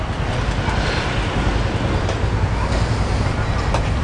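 Steady road traffic noise: a low rumble and hiss of vehicles on the adjacent street.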